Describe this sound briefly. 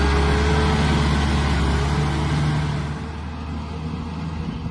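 Kubota M6040SU tractor's four-cylinder diesel engine running under load as it pulls a disc harrow through mud.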